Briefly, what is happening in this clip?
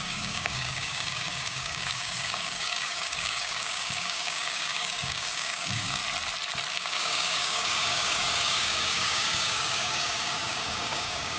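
Fatty smoked pork and onions sizzling as they fry in a pressure cooker pot, a steady sizzle that changes level abruptly a few times.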